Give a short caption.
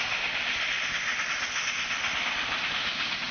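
Robert Dollar #3, a 2-6-2 steam tank locomotive, approaching and passing with its train of passenger cars.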